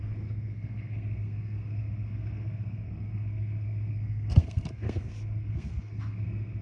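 Automatic tunnel car wash heard from inside the car: a steady low hum from the wash machinery and the car. About four and a half seconds in comes a sharp knock, then a few short hissing bursts of water and foam against the car.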